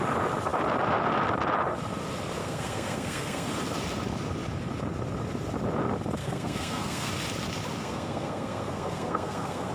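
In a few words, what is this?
wind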